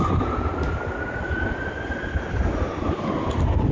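Emergency-vehicle siren wailing: one slow rise in pitch over about two seconds, then a fall, over a low rumble.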